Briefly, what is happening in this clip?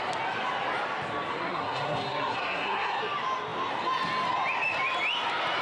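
Volleyball match in a large, echoing hall: players' and spectators' shouts and cheers, volleyball hits and sneaker squeaks on the court, and several short, high referee whistles from the courts.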